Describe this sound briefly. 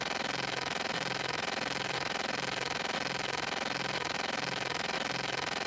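Loud, steady, unchanging drone of noise with many fixed tones in it.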